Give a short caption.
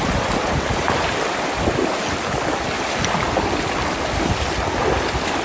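Stream water rushing steadily, with irregular low rumbles of wind buffeting the microphone.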